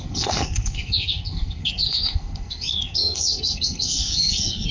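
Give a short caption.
Several songbirds chirping and singing in quick, overlapping phrases.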